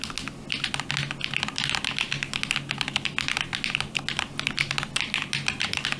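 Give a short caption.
Typing on a Libra Mini mechanical keyboard with Akko Snow Blue Grey switches, POM jelly keycaps and a microfibre tissue added inside: fast, steady, clacky keystrokes with a few brief pauses.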